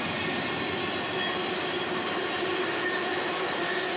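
Freight train tank cars rolling past close by: a loud, steady rumble and rattle of steel wheels on rail, with a thin, high wheel squeal running over it.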